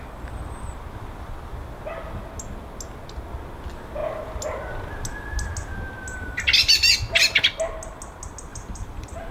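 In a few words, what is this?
airliner, birds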